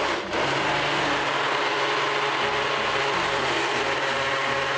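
Ninja personal blender running at full speed, its motor loud and steady as it blends a full cup of fruit, oats and almond milk into a thick protein shake. It stutters briefly about half a second in, then runs on evenly.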